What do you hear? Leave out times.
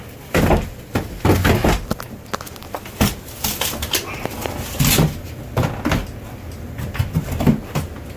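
Black cheesecloth dust cover being ripped off the underside of a box spring: an irregular run of tearing and fabric rustling with sharp snaps.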